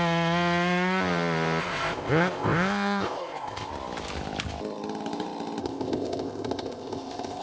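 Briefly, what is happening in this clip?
Chainsaw up in a tree, its engine revved in quick bursts.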